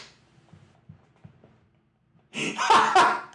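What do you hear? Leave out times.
Short bursts of a man's voice in a small room.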